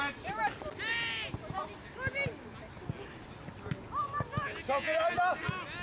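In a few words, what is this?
shouting people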